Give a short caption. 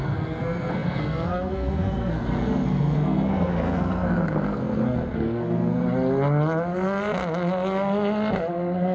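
Several racing cars' engines revving hard on a circuit, often two or more at once. Their pitch repeatedly climbs and drops as the cars accelerate out of the corners and brake into them.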